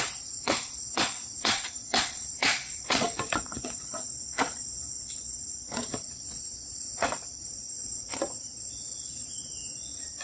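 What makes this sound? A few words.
insects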